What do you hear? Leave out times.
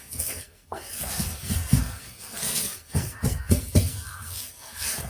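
Plastic cling film being pressed and smoothed by hand over oiled dough ropes on a wooden board: irregular rustling and rubbing, with a few soft knocks of hands on the board.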